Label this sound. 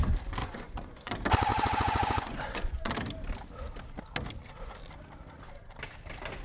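airsoft gun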